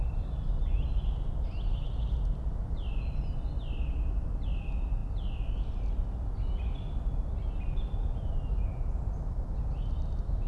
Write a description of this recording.
05:00 Berlin, Königsheide, Teich - pond ambience